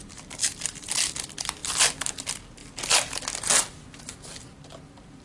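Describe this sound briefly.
A foil Panini Prizm trading-card pack being torn open and its wrapper crinkled.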